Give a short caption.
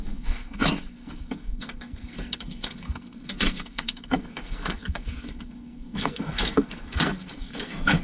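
Irregular metallic clinks, clanks and rattles as a Kubota tractor's three-point hitch is unhooked by hand: the top link and its pins are worked loose, and chains and hitch parts knock together.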